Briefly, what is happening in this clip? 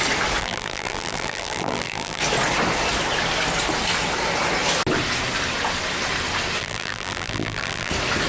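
Meatballs sizzling and crackling in hot oil in a frying pan, a dense crackle that slowly eases.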